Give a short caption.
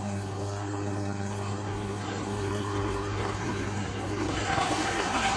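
Engines of asphalt paving machinery running steadily, led by a small Wacker Neuson double-drum roller passing close by, with a low hum throughout.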